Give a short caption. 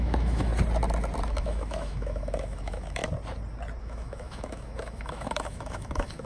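Irregular clicking, crinkling and rustling as a puppy runs through grass carrying a plastic water bottle with a small rock inside.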